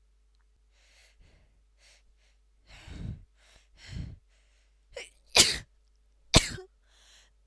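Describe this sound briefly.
A woman with a head cold sneezing.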